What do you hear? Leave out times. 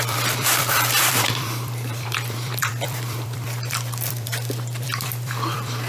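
Close-up chewing and biting on a slice of pizza.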